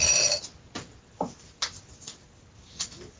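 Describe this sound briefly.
Fabric rustling and small handling noises as a quilted fabric bowl cover is pulled right side out by hand.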